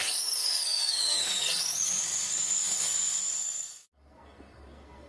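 Electric drill running into the edge of a hole in the shed's wooden wall to cut a notch for a wire. Its whine sags under load for about a second and a half, then climbs back to full speed and holds until it cuts off.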